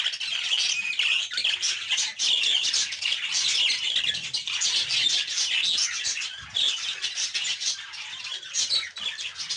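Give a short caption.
A colony of budgerigars chattering and chirping continuously, many birds at once.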